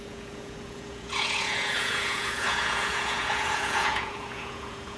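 Battery-powered handheld milk frother whirring in a glass of water, whisking in powdered drink mix. It starts about a second in and stops about four seconds in.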